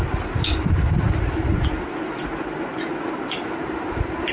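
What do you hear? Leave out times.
Close-up mouth sounds of a person eating with her fingers: wet clicks and lip smacks while licking curry off her fingers.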